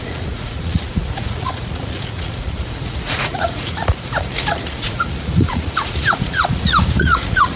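Five-week-old puppy whimpering: a run of short, high, falling whines that starts about three seconds in and comes faster toward the end, with faint rustles and pats of dry leaves underfoot.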